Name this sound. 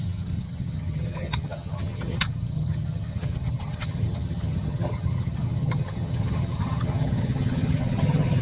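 insects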